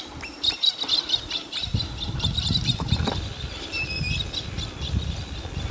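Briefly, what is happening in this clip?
Small birds chirping and calling again and again in open country.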